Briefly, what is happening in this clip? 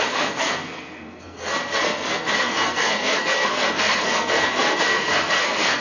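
Hand saw cutting through wood in quick, even back-and-forth strokes.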